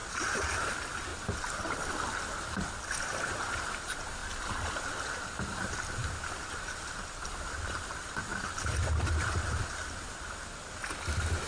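Kayak paddle strokes dipping and pulling through calm river water, with soft irregular splashes and a few sharp knocks, heard from an action camera on the kayak's deck; the strongest stroke comes about nine seconds in.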